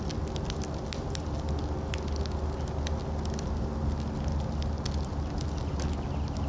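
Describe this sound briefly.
Open fire burning, crackling with frequent sharp pops over a steady low rumble.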